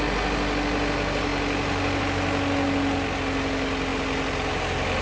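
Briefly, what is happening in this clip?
Lay-Mor 8C SweepMaster sweeper's Cummins diesel engine running steadily, its hum shifting slightly in pitch now and then.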